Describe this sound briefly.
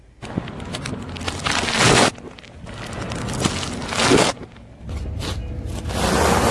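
A car tyre rolling over and crushing a string of different objects one after another, including a bread roll in its plastic bag. Each crunch or squash stops abruptly where the next clip begins.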